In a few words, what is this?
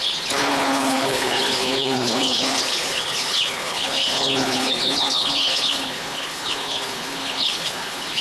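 bumblebee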